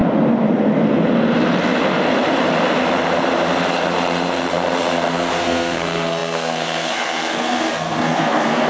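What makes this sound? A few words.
turboprop aircraft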